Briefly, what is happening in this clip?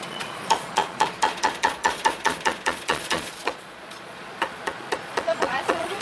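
Meat cleaver chopping braised pork belly and pork offal on a thick wooden chopping block.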